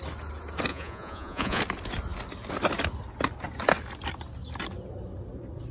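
Stones clacking against one another in about half a dozen sharp, separate knocks, over a low steady rumble.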